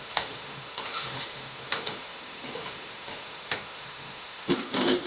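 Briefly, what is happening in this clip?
Moong dal pakodas deep-frying in hot oil with a steady sizzle. A metal slotted skimmer turns them over, clinking against the metal pot several times.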